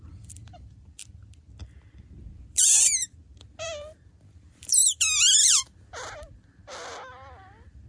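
Newborn Asian small-clawed otter pup squeaking: a run of about five high squeaks that slide down in pitch, starting about two and a half seconds in, the loudest just past halfway.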